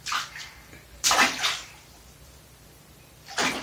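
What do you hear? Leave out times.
Bathwater splashing and sloshing in short bursts in a bathtub.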